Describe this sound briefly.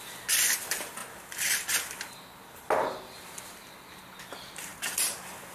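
Metal hand tools clinking and scraping at the suspension while a 21 mm socket is set up on the ball joint nut.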